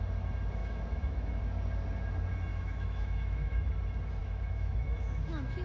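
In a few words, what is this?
train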